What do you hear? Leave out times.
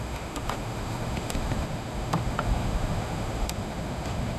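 Light clicks and taps at uneven intervals over a faint outdoor background.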